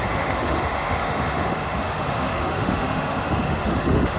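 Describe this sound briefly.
Farm tractor's diesel engine running steadily as it drives past towing a trailed sprayer.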